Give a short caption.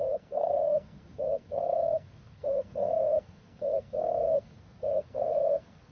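Spotted dove cooing.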